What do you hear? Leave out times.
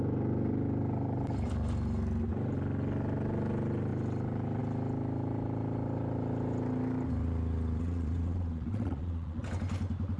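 Motorcycle engine and exhaust heard from the rider's seat, running at low speed in slow traffic, its pitch dropping and rising a few times as the throttle and gears change.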